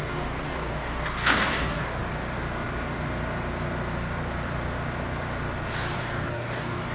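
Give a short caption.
Kawasaki R188 subway train sitting at the platform with a steady low hum.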